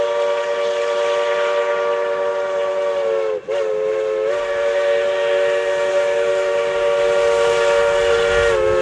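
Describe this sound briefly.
Multi-tone chime whistle of a narrow-gauge steam locomotive.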